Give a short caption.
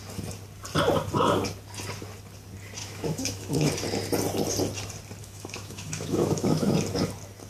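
Norwich Terrier gnawing a bone: irregular wet chewing and crunching noises, coming in uneven bursts.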